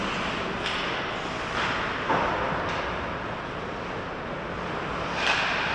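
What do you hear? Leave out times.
Ice hockey play in an indoor rink: a steady scrape and hiss of skates on the ice, with a few sharp knocks of sticks, puck and boards, about four in all.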